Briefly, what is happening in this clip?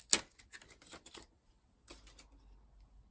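Hands handling clear plastic stamps and their plastic packaging.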